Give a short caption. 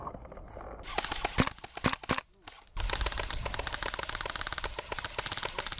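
Airsoft electric rifle (AEG) firing: a few separate shots.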